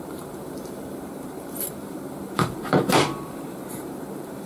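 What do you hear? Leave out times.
Scissors handled over thermal adhesive tape: a few faint snips.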